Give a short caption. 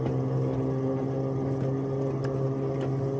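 A 7 1/2 inch gauge ride-on locomotive running along the track: a steady, even hum with a buzz, which the rider puts down to the locomotive resonating in the phone holder.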